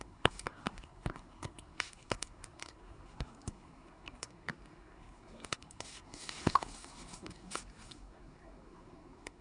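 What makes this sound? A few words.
phone keyboard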